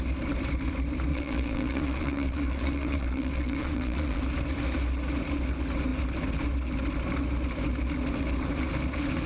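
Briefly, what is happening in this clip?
Steady, loud rush of airflow over an open-frame ultralight and its microphone in an engine-off glide, with a constant low drone that does not change.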